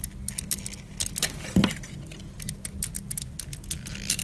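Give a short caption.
Utility-knife blade shaving and cutting thin slices off a bar of soap: irregular crisp crackling and scraping strokes with sharp clicks.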